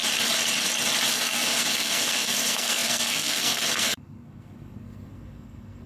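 Ninja Foodi Smart XL Grill running with a steady hiss and a faint low hum. It cuts off suddenly about four seconds in, leaving near quiet.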